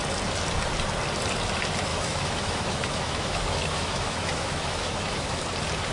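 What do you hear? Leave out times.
Heavy rain falling steadily, a dense hiss with scattered sharper drop hits.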